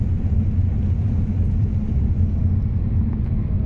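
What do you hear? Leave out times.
Steady low rumble of a passenger train running at speed, heard from inside the carriage.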